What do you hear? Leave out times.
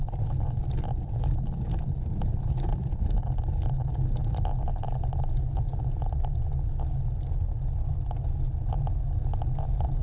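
Heavy, steady wind rumble on a moving camera's microphone, with a constant rattle and clicking of a mountain bike rolling over a rough trail.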